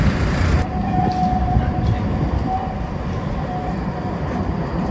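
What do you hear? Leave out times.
Low-floor trams running on street track, mixed with passing car traffic.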